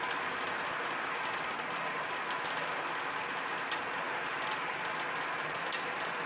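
Thin stream of tap water running from a kitchen faucet into a stainless steel sink: a steady hiss, with a few sharp ticks.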